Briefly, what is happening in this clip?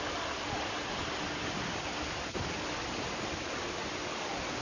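Water from the Banpo Bridge fountain jets pouring down into the river, a steady rushing hiss.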